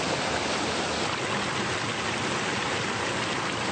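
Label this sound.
stream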